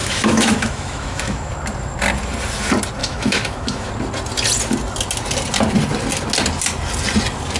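Handling noise of an adhesive shelf foundation strip being lined up and worked around the inside of a hard motorcycle saddlebag: scattered light clicks, taps and rubbing.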